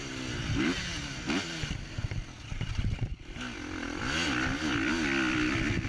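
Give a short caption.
Motocross bike engine ridden hard, revving up and easing off over and over.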